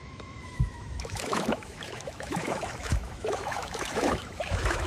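A metal detector's steady tone sounds for about the first second and cuts off. Then water splashes and sloshes irregularly as a sand scoop digs into the sandy bottom in the shallows.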